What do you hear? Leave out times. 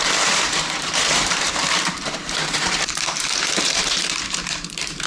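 Honeycomb kraft-paper packing crinkling and rustling as it is pulled apart by hand.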